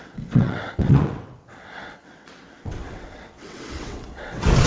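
Footsteps on a wooden classroom floor strewn with debris, two heavy steps about half a second and a second in, then a loud breathy rush of noise near the end.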